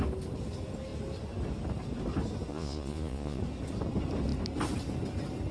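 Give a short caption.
Aizu Railway 6050 series electric train running, heard from its driver's cab: a steady low rumble of wheels on rails with scattered clicks over the rail joints.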